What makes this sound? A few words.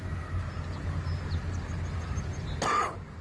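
boat engine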